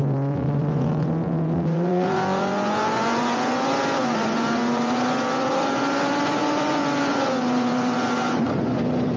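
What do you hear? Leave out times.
Mitsubishi Lancer Evolution X's turbocharged four-cylinder engine, big-turbo Stage 3 tune, pulling at full throttle on a 100–200 km/h run.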